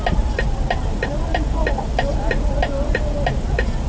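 A car's turn-signal or hazard-light indicator ticking steadily and faintly, about three ticks a second.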